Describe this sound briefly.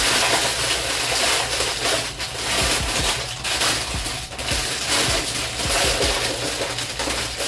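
Clear plastic packaging bag crinkling and rustling as it is handled and pulled open, with many small sharp crackles.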